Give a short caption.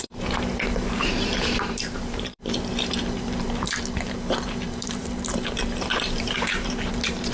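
A person biting and chewing oven-fried chicken wings, with irregular wet mouth clicks and smacks and some crunching. A steady low hum runs underneath.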